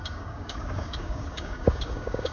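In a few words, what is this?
turn signal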